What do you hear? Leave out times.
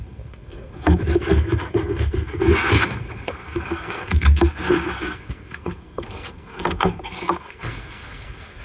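Close-up handwork sounds of fitting thin wooden strips around a window pane: irregular taps, clicks and scrapes of wood against the frame and glass.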